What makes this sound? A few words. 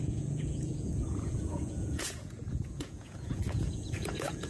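airgun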